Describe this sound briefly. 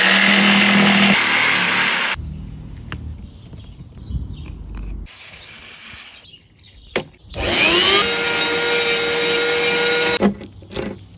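Power tools working wood in four short bursts.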